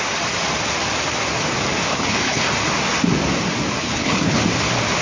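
Heavy rain falling steadily, a constant hiss, with a faint rumble of thunder starting about two and a half seconds in.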